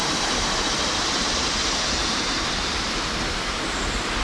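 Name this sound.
ambience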